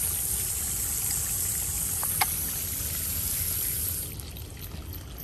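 Water trickling steadily along a wooden drainage trough, fading out near the end. A single brief sharp sound cuts in about two seconds in.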